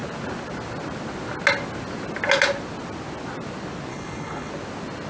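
Caulking gun clicking as its trigger is squeezed to push out silicone sealant: one sharp click about one and a half seconds in, then a quick double click just under a second later, over a steady low hiss.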